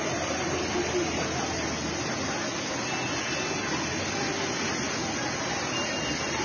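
Fast-flowing muddy floodwater rushing steadily and pouring down a flight of steps.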